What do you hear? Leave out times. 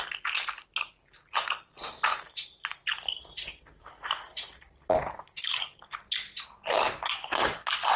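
Close-miked eating: a person chewing mouthfuls of egg biryani, with irregular short crunches and wet mouth sounds.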